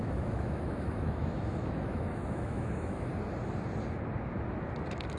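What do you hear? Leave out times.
Steady low rumble of wind on the microphone.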